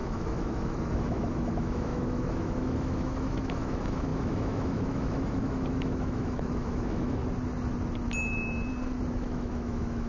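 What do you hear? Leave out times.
Honda CBR sport bike's engine running at steady cruising revs, its pitch drifting gently up and down, over heavy wind rush on the microphone from highway speed.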